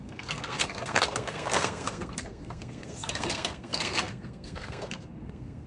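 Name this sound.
plastic bag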